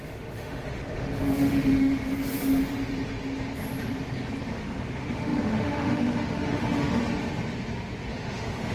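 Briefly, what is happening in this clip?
Tirupati–Kakinada Express coaches rolling out along the platform, with a steady rumble of wheels on rail and scattered clicks and clatter, heard from the open coach doorway. The sound grows louder as the train moves on.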